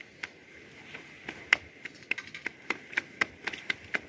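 Flatbread dough being slapped back and forth between bare palms to shape a roti: sharp, short slaps, a few scattered at first, then a quick, even rhythm of about four slaps a second from about halfway through.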